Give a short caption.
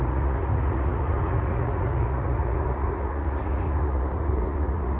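Distant highway traffic heard through an open window.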